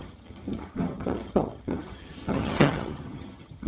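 A string of knocks and bumps from people moving about a dining table: footsteps, a plate set down on the cloth-covered table and a wooden chair pulled out. The loudest knock comes almost three seconds in.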